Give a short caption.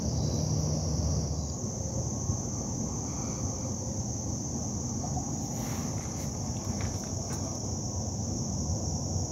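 A steady, high-pitched chorus of trilling insects in one unbroken band, over a low rumble.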